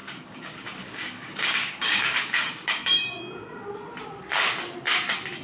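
Slate pencils clattering against each other and knocking on a steel plate as they are handled, in quick runs of clicks. A short metallic ring from the plate comes about two and a half seconds in, and the two loudest knocks fall close together past the middle.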